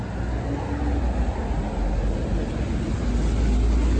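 Rainy city street: a steady hiss of rain and wet-road traffic over a heavy low rumble from vehicles, growing louder.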